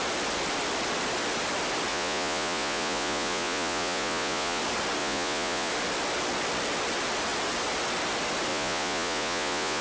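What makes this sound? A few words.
hiss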